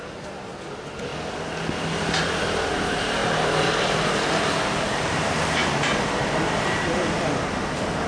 Soundscapes > Urban
20251114 CarreteraCarmelCarrerCalderoBarca Cars Voices Commercial Noisy
Urban Ambience Recording in collab with Coves del Cimany High School, Barcelona, November 2026. Using a Zoom H-1 Recorder.
Cars, Commercial